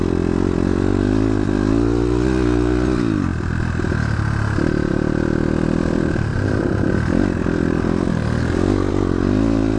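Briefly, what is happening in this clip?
Dirt bike engine running under way, its pitch rising and falling again and again as the throttle opens and closes.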